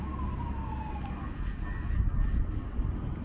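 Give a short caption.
An emergency-vehicle siren.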